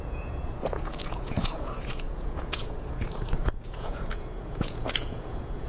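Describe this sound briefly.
Close-miked eating of soft sponge cake.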